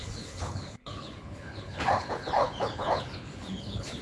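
Birds chirping in quick, short falling notes, with a few louder, lower calls a little after the middle.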